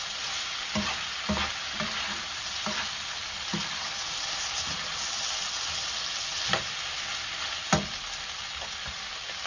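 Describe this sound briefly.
Shredded potatoes and carrots sizzling in oil in a frying pan while being stir-fried with a metal spoon, which clicks and scrapes against the pan now and then.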